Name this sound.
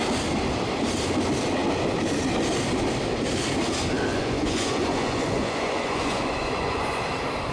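freight train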